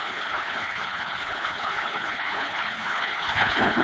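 Small woodland creek running steadily, with a short louder stretch near the end.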